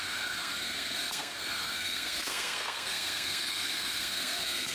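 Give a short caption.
Gold rain volcano firework fountain spraying sparks with a loud, steady hiss, broken by a few sharp crackles.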